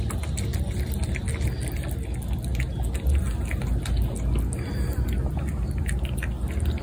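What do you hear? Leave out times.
A cat eating shredded chicken off a plate: scattered small wet clicks and smacks of chewing throughout, over a low steady rumble.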